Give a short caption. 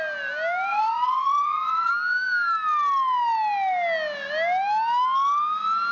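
Sirens on Tatra 148 CAS 32 fire tenders wailing.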